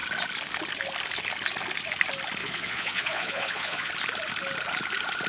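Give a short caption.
Water trickling and pouring steadily into a garden koi pond.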